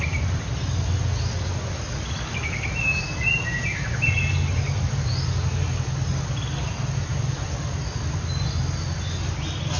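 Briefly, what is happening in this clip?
Outdoor ambience.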